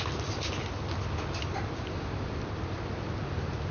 Lipa, Kostanjevica na Krasu, Slovenia - Ice falling from tower
Ice falling down from tv, radio antena tower on mount Trstelj, Slovenia 3.12.2020. In the background you can hear cracking sleet on a bush.
Recorded with Sounddevices MixPre3 II and Sennheiser ME66, HPF60hz.